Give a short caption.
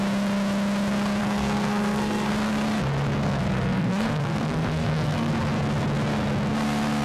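1971 Triumph GT6's straight-six engine at racing revs, heard very loud from inside the cockpit.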